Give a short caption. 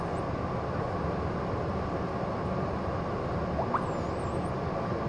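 Steady droning background noise that holds at one level, with a couple of faint brief sounds early on.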